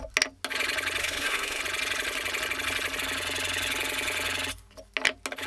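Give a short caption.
Plane iron in a Veritas Mk II honing guide rubbed back and forth on a wet 1000-grit Japanese water stone, a steady gritty scraping of steel on stone.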